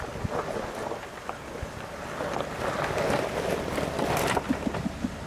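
Tyres of a Jeep Wrangler Unlimited Rubicon crunching and popping over loose gravel and rock as it crawls slowly downhill, with scattered small clicks from stones. A low engine hum comes up near the end.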